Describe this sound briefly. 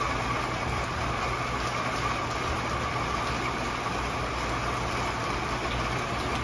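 Steady rain falling on a backyard pool and patio, slowly getting louder, over a faint steady low hum.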